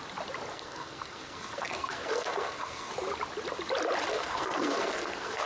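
Shallow creek water gurgling and splashing, faint at first and coming in uneven splashes from about two seconds in.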